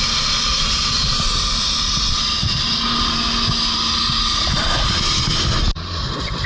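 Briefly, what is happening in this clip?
Core Cut walk-behind diamond-blade road saw running and wet-cutting asphalt, a loud, steady machine noise with a constant hum underneath.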